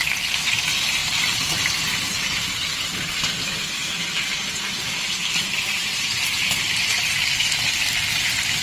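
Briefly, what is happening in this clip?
Chicken pieces frying in hot oil in a grill pan and a wok: a steady sizzle with fine crackling throughout.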